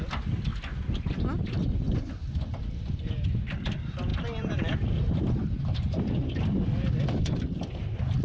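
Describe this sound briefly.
Wind buffeting the microphone on a small flat-bottom boat.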